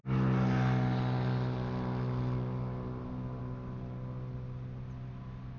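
A steady low engine hum with an uneven rumble beneath it. It starts abruptly and slowly fades.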